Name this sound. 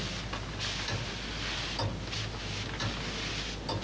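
clock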